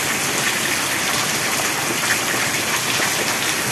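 Heavy rain falling steadily, an even hiss with faint scattered drop ticks.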